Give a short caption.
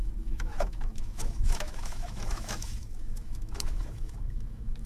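Water splashing in irregular bursts as a hooked small striped bass thrashes at the boat's side and is landed, over a steady low rumble with a faint hum.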